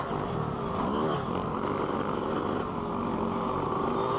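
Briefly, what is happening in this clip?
Dirt bike engine heard from on the bike, revving up and down with the throttle as it is ridden round a motocross track.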